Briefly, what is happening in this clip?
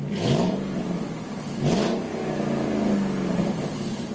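2014 Ram 1500's 5.7 L Hemi V8 through an MBRP 304 stainless cat-back exhaust with dual rear tips.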